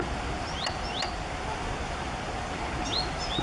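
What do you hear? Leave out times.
Dry leaf litter rustling and crackling in short, sharp bursts, several in pairs, as a ground-foraging thrush flicks and tosses leaves aside searching for worms. Small birds give brief high chirps in the background over a steady outdoor hiss.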